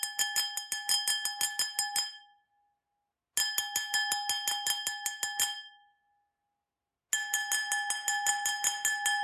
Sound effects > Objects / House appliances
Glass - Toast
A glass hit by a dessert spoon. Is there another way to grab your guests' attention? * No background noise. * No reverb nor echo. * Clean sound, close range. Recorded with Iphone or Thomann micro t.bone SC 420.